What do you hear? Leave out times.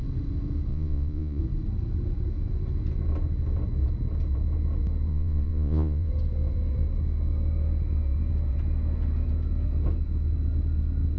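BLS MUTZ RABe 515 electric multiple unit running, heard from the driver's cab: a steady low rumble.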